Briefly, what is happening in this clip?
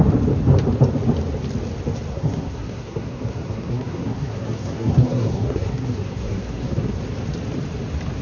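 Heavy thunderstorm downpour hissing steadily on the yard and patio.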